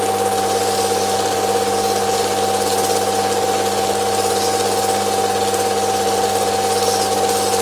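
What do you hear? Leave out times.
Film projector running: a steady mechanical hum and whir that never changes.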